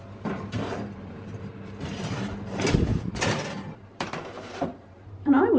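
A metal baking tray scraping out of the oven along the rack and set down on a gas stovetop, with the loudest clatter about three seconds in. A steady low hum runs underneath.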